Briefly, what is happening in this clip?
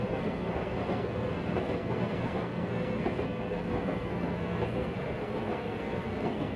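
Running noise inside a JNR 113-series electric train carriage under way: a steady rumble of steel wheels on the rails, with a faint hum that slowly drifts in pitch.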